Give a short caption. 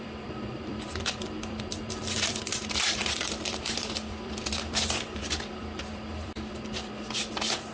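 Clear plastic packaging sleeve crinkling and crackling in the hands as its flap is opened and a pack of sticker sheets is slid out.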